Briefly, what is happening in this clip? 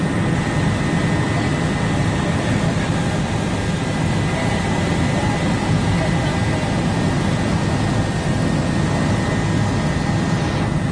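Helicopter in flight, heard from inside the cabin: a loud, steady drone of engine and rotor with a steady high whine.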